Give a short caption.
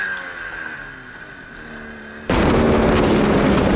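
Motorcycle engines heard from onboard cameras in spliced ride clips.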